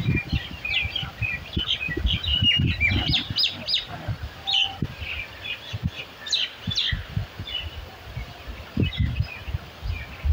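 Small birds chirping in short, repeated high calls, faint, over scattered dull low thumps and rustles.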